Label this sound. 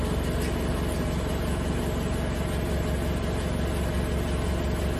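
forklift engine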